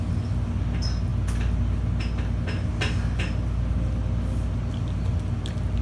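Bloodhound puppy mouthing and gnawing a piece of bread: scattered small wet clicks and smacks from its mouth, the loudest a little after two and a half seconds in, over a steady low hum.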